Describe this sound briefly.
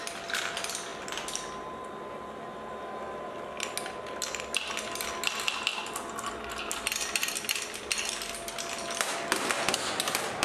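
Glass marbles rolling and clattering down a marble run, many sharp clicks as they knock against the plastic spiral and wooden track pieces.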